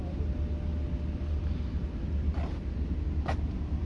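Steady low rumble of a moored car ferry's machinery with a faint hum above it. Two short knocks come about two and a half and three and a half seconds in.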